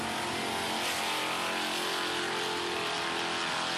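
A supercharged 3.8-litre V6 Pontiac Fiero and an older Dodge running side by side down a drag strip at full throttle, heard from trackside as they pull away. Steady engine tones sit over a loud rushing noise.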